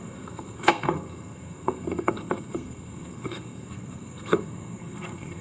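Irregular clicks and knocks of an electric fan's parts and screws being handled as the screws are put back in during reassembly, with two sharper knocks, about a second in and again past the four-second mark.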